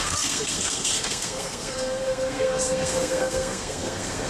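Tram car running along the line, heard from inside the passenger compartment: a steady rumble and rattle of wheels on rail with scattered knocks, and a thin steady tone for about two seconds in the middle.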